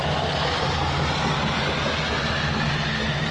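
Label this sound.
engine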